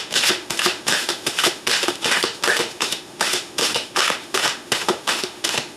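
A deck of tarot cards being shuffled by hand, overhand: a quick run of crisp card slaps and riffles, about three a second, that stops just before the end.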